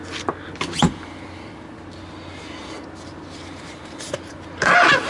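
Kinetic sand and a plastic tub lid being handled on a tabletop: a few light clicks in the first second, then a brief scrape about five seconds in.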